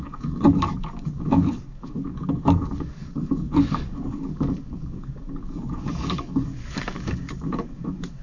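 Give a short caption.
Hands twisting new plastic wire nuts onto copper wire splices and working the wires at a metal electrical box: an irregular run of small clicks, ticks and scrapes.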